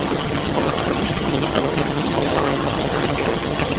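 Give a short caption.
LG dishwasher in its wash cycle, heard from inside the tub: water jets from the spray arms spraying steadily over the dishes and racks, with the circulation pump running underneath.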